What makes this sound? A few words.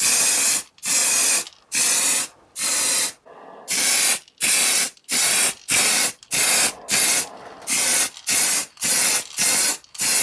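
spray can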